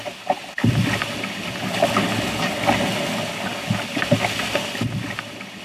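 Whitewater rushing around a canoe as it runs a small rapid, with occasional short knocks. The rushing gets suddenly louder about half a second in.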